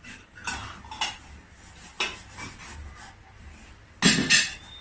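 A spoon clinking a few times against a small glass jar, then the jar set down on the table with two loud knocks close together about four seconds in.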